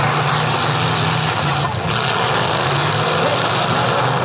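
Several demolition derby cars' engines running together, a loud, steady rumble under a dense roar of noise.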